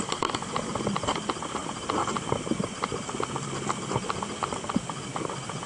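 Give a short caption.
Underwater crackling: a dense, irregular scatter of small clicks.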